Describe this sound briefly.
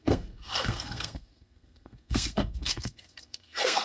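Adhesive tape pulled off a roll again and again in short ripping strips, about a dozen pulls with brief pauses between, as layers of tape are built up. A faint steady hum sits underneath.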